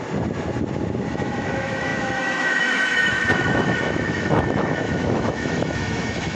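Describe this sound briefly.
Passenger express train pulling into the station, its wheels running over the rails with a steady rumble.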